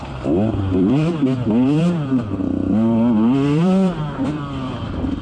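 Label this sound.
dirt bike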